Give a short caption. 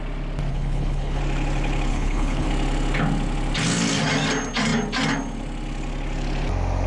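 Yanmar compact tractor's diesel engine idling steadily.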